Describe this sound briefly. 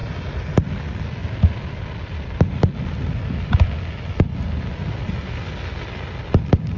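Aerial fireworks shells bursting overhead.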